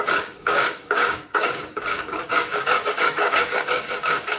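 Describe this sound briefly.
Frozen shortcrust dough being grated on a metal box grater.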